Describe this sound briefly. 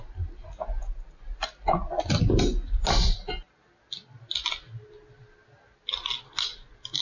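Irregular clicks, taps and light knocks of hands handling a bowl, a paper cup and a metal spatula on a plastic-wrapped board, with a few louder knocks scattered through.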